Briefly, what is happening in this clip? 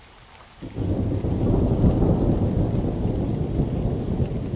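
Rain falling.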